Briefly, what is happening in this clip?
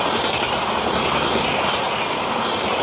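Express train behind a WAP4 electric locomotive passing at speed.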